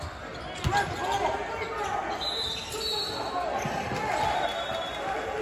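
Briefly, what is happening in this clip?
Basketball bouncing and players running on an indoor gym court, heard as irregular knocks under a steady din of spectators' and players' voices and shouts, with the echo of a large hall.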